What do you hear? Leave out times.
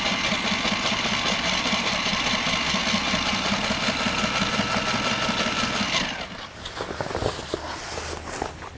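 Sewing machine running steadily as it stitches a seam, with a fast even pulse.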